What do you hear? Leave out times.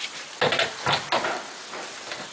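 Beech-wood parts of an Anna spinning wheel knocking and clunking against each other and the table as it is put together by hand.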